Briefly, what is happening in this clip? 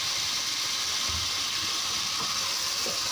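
Boneless chicken pieces sizzling in ghee and spices in an aluminium pot while being stirred with a wooden spoon, the raw chicken frying until it turns white. A steady frying hiss.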